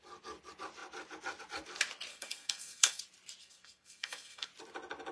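A small burnishing tool rubbed in quick strokes over the backing sheet of a rub-on transfer laid on a wooden cutting board, pressing the transfer down until it sticks: a faint, scratchy rubbing, with a few sharper scrapes about two and three seconds in.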